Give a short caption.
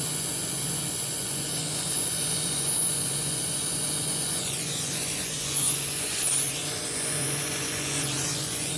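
Handheld torch flame hissing steadily as it heats a copper water-pipe joint to solder on a coupling.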